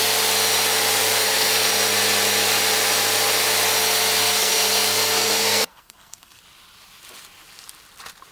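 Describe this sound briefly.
A hand paint scraper drawn along a wooden piano-stool part, scraping off the old finish in about seven long passes with short pauses between them.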